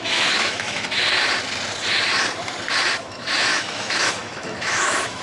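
Slalom skis carving turns on hard snow: the edges scrape on each turn, giving a rhythmic hissing scrape just under a second apart.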